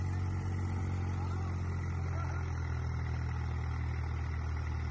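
Swaraj 744 tractor's diesel engine labouring at a steady, deep, unchanging pitch under heavy load as it hauls a loaded soil trolley, the load heavy enough to lift its front wheels.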